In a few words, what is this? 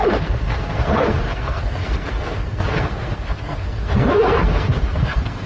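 zipper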